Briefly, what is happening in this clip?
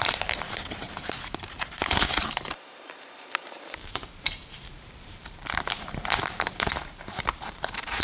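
Crinkly peeling and rustling of a LEGO sticker sheet as clear stickers are lifted off their backing with a hobby knife. It comes in two spells, the first louder, with a moment of complete silence between them.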